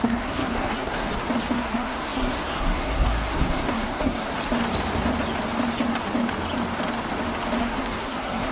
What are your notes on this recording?
Heavy rainfall all over the day in Pirovac, raindrops dripping on the roof and against the windows